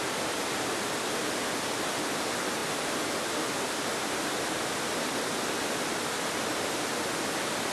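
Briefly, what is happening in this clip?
Waterfall cascading over rock ledges: a steady, unbroken rush of falling water heard close up from the foot of the falls.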